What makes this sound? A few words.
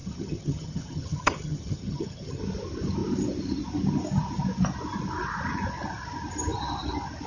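insect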